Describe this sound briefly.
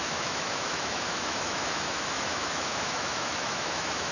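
Floodwater pouring over a dam and crashing into whitewater below: a loud, steady rush of water that does not let up.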